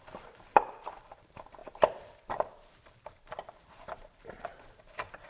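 Irregular plastic clicks and knocks as the oil filter cap of a VW 1.6 TDI is screwed back onto its housing by hand with a new filter inside. The sharpest knocks come about a half and one and a half seconds in.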